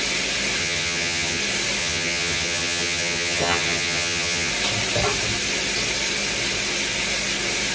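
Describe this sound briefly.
Chicken frying in a skillet on the stove, a steady sizzle.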